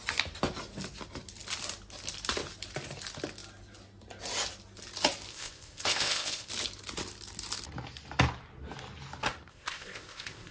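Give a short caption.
Light metallic clicks from an aluminium laptop stand being tightened with a hex key.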